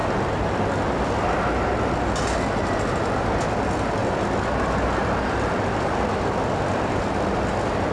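Steady hum of a large indoor arena with a quiet watching audience, with a faint click about two and a half seconds in and another a second later.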